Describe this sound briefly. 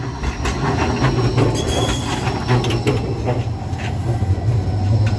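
Gold Coast G:link light-rail tram (Bombardier Flexity 2) approaching and passing close by.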